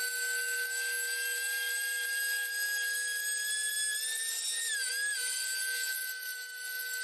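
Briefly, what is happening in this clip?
Small handheld rotary hobby drill spinning up and running with a high, steady whine as it drills out window openings in a plastic model-kit hull.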